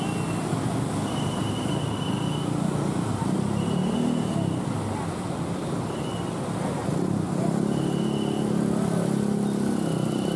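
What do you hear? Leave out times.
Busy road traffic at close range: cars, motorbikes and a bus passing with their engines running, a steady low rumble throughout.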